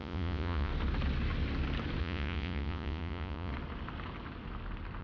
Sound effects > Vehicles
vw caddy
Sound of a combustion engine car passing, captured in a parking lot in Hervanta in December. Captured with the built-in microphone of the OnePlus Nord 4.